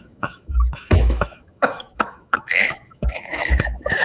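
A person's short, breathy vocal bursts without words, several in a row, cough-like.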